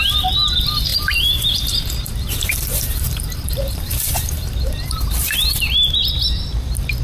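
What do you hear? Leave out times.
Water dripping in scattered drops from a wet mesh shrimp trap as it is worked and emptied into a mesh bag over the water.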